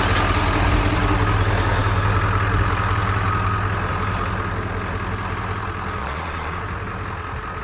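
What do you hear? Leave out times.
A vehicle engine idling steadily, growing gradually fainter.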